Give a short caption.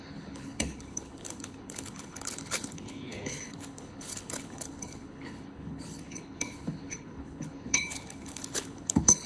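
Metal spoon scraping and clinking against a ceramic bowl while batter is scooped into a plastic ziplock bag. The bag crinkles in bursts.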